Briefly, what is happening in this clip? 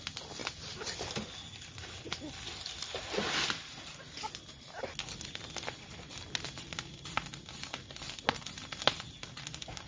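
A smouldering pile of dry cut brush and grass crackling, with many sharp crackles and a few louder rustling bursts.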